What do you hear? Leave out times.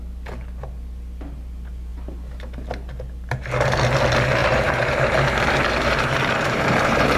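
Light plastic clicks and knocks as a Trackmaster Royal Spencer toy engine is handled on its track.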